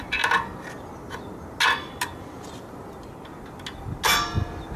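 Screwdriver clicking against the handbrake adjuster cog inside a Volvo rear brake rotor as the cog is turned down to slacken the parking-brake shoes: a few sharp metal clicks, then about four seconds in a louder metallic clang that rings briefly.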